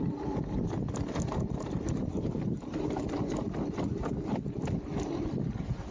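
Mountain bike riding fast down a dry dirt trail: steady wind buffeting on the camera microphone over the rumble of knobby tyres on dirt, with many sharp clicks and rattles as the bike goes over bumps.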